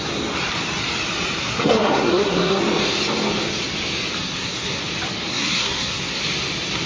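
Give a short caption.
Oxy-fuel cutting torch hissing steadily as it burns through a steel plate.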